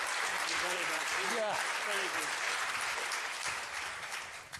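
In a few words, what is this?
applause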